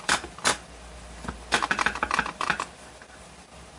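Clear acrylic stamp block clicking against an ink pad as a rubber stamp is inked: three sharp clicks in the first second, then a quick run of lighter taps and clicks.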